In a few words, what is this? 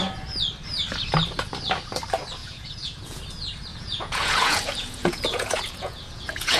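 bird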